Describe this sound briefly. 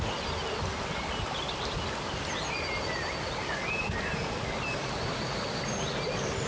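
River water flowing steadily, with small birds chirping and calling throughout.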